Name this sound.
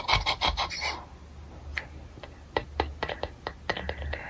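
laughter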